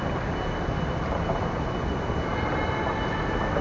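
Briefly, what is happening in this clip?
Steady low rumble of an airport terminal concourse's background noise, heard on a handheld camera, with a faint steady high tone.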